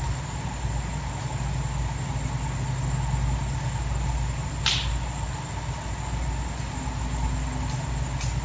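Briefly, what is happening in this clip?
A steady high-pitched chorus of insects, unbroken for the whole stretch, over a low steady rumble.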